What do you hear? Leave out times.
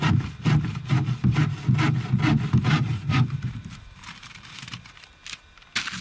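Bow saw cutting through wood with steady back-and-forth strokes, in three bouts with short pauses. A single sharp knock sounds in each of the two pauses.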